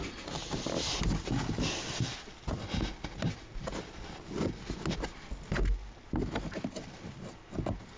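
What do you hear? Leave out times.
Hands and a plastic trim tool prying and scraping at the factory Harman Kardon mid-range speaker in a car's rear parcel shelf, with irregular clicks, knocks and rustling close to the microphone.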